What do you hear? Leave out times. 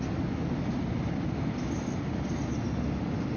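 Steady low outdoor background rumble, with a few faint high chirps and light clicks.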